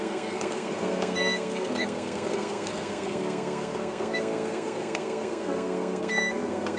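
Coated macaroni frying in hot oil in a pan on an induction cooktop: a steady sizzle over an appliance hum, with two pairs of short high beeps.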